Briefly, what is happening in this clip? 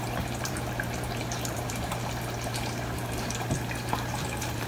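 Battered tilapia strips deep-frying in hot oil in a FryDaddy electric deep fryer.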